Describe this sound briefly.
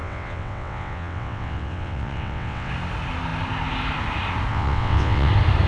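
Airbus A319 twin jet engines (CFM56) on a landing.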